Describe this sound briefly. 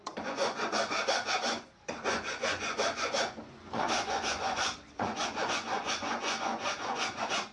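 Wood being shaped by hand with an abrasive hand tool: repeated scraping strokes across a curved wooden piece, coming in runs with short pauses between them.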